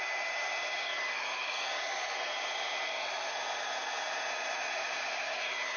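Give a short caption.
Drew Barrymore flower hair dryer running steadily on low, a continuous rush of air with a steady whine.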